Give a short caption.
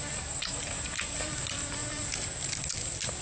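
Crunching and chewing of crispy spit-grilled meat close to the mouth.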